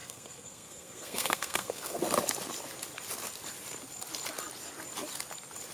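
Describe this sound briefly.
Footsteps crunching through dry leaf litter and the crackle and scrape of bodies pushing through dry palmetto fronds, in irregular rustles and snaps.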